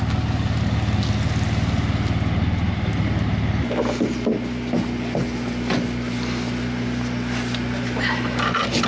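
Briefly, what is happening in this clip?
An engine running steadily.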